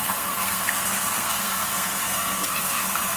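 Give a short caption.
Kitchen faucet running into a stainless steel sink while hands are washed under the stream.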